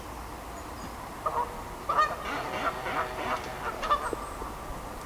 Maintenon, France - Cormorants and Canada goose
Some cormorants and Canada goose are living on this small island, in the middle of the pond. On the morning when the sun is timidly awakening, these birds make a lot of noise.
December 2016